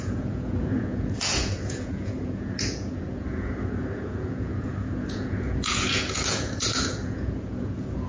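Shell of a cooked prawn being peeled by hand: short, crisp cracks and crackles, the loudest about one and a half seconds in and a quick cluster of several more around six to seven seconds in. A low steady hum runs underneath.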